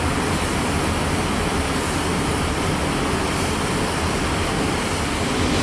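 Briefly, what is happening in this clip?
Compressed-air paint spray gun spraying paint onto a car body.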